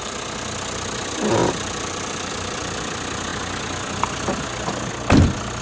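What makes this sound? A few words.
diesel engine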